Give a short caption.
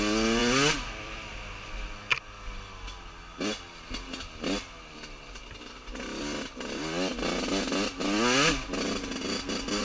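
Yamaha YZ125 two-stroke single-cylinder engine revving up and falling back again and again as the bike is ridden hard over rough ground, with short breaks where the throttle is shut.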